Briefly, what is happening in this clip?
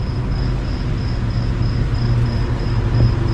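Insect chirping.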